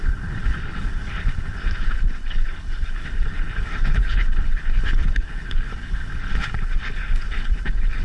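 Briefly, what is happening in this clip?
Mountain bike rolling over a rough, rocky trail.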